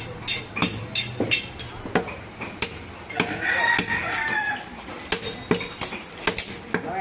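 Cleaver chopping through goat meat and bone on a block: sharp, irregular strikes, about one to two a second. Near the middle a rooster crows once, for about a second.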